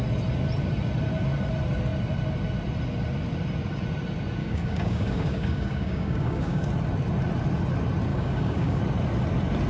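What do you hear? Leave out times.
Cabin noise of a Boeing 737-800 rolling on the ground, heard from a seat over the wing: a steady low rumble from its CFM56-7B engines, airflow and the wheels.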